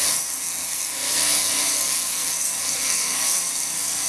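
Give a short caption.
A drill-driven homemade wood lathe spins up with a rising whine.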